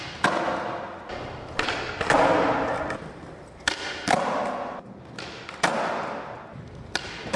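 Skateboard flatground tricks: about five times a sharp tail pop is followed half a second later by the board landing, then the wheels rumble as it rolls away across a smooth floor.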